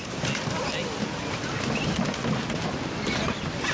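Mute swans being caught by hand in wooden rowing skiffs: short bird calls among scattered knocks and splashes, with voices in the background.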